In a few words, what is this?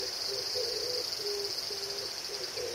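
insects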